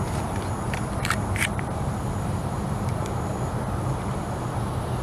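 Steady low outdoor background hum with handheld camera handling noise, and two short clicks about one and a half seconds in.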